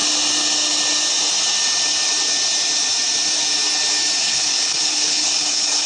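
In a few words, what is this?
CNC spindle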